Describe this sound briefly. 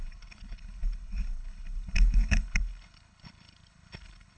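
Low rumbling and a few sharp knocks from a dirt-bike-mounted camera being jostled.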